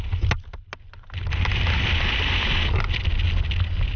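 Wind rushing over a skydiver's camera microphone under an open parachute canopy, dropping off for about a second near the start, with a few light clicks.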